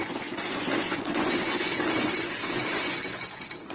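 Dry Boo Berry cereal pieces and marshmallows pouring from the box into a ceramic bowl: a steady rattle of many small pieces hitting the dish and each other, thinning out near the end as the pour stops.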